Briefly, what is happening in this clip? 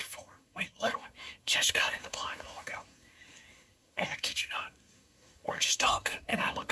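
People whispering to one another in short phrases with brief pauses.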